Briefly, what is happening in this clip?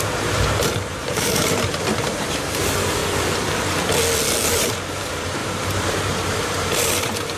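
Industrial sewing machine stitching tent fabric in short runs.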